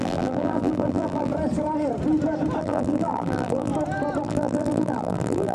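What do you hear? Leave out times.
A ketinting racing canoe's small engine whines at high pitch.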